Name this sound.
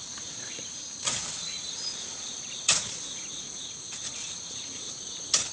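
chopping blade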